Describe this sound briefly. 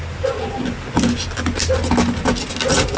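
A sheet of A4 paper being folded and creased by hand: faint, irregular crinkles, rustles and taps as fingers press and run along the folds.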